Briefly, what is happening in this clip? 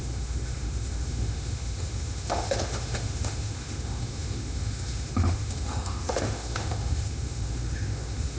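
Metal tongs clicking against a plastic container and a mixing bowl as egg-coated okra pieces are lifted out and dropped into flour: scattered single clicks.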